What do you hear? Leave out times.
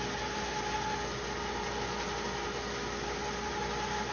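A machine running steadily with a constant, even hum.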